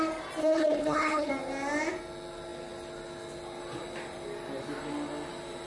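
A young girl singing a few drawn-out, gliding notes through a headset microphone for about two seconds, then the voice stops and only a steady electrical hum from the microphone system is left.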